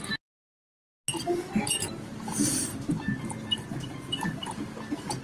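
Metal spoon clinking faintly against a white ceramic bowl while stirring thin melted-chocolate ganache. The sound cuts out completely for about a second near the start.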